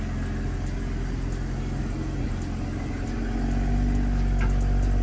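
Engine of a white BMW X4 SUV running at low speed as it is driven slowly out of a garage, a loud engine that grows a little louder about three seconds in.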